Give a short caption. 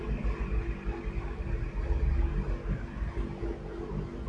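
Steady low mechanical hum over a rumble.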